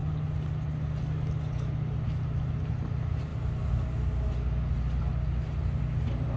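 An engine idling with a steady low hum. About a second before the end, a loud burst of sharp taps and clatter comes in over it.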